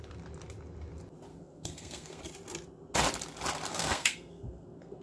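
Zip-top plastic bag crinkling and rustling as chicken pieces are shaken and worked in dry seasoning inside it, with the loudest rustling about three to four seconds in.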